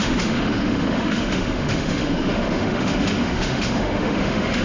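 Passenger train running, heard from inside the carriage: a steady low rumble with irregular clicks and knocks from the wheels and couplings.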